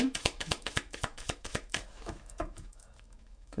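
Tarot deck being shuffled by hand: a quick run of small card clicks and flaps, several a second, thinning out and stopping about three seconds in.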